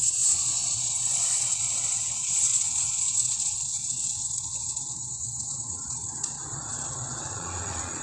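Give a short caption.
Dosa batter sizzling on a hot tawa as it is poured and spread in circles with a ladle.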